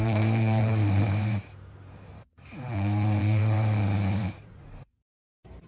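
Sleeping golden retriever snoring: two long, steady snores of about two seconds each with a short breath between them.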